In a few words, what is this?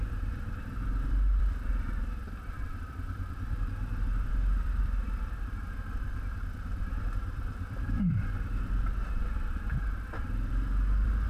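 ATV engine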